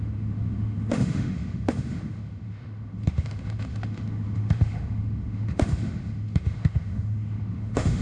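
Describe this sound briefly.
Aerial firework shells bursting in a display.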